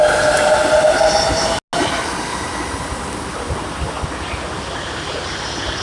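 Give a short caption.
Bombardier Innovia Metro 300 train running past a platform.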